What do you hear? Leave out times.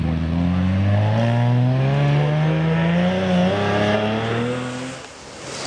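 Rally car engine accelerating hard on a gravel stage, its note rising steadily in pitch.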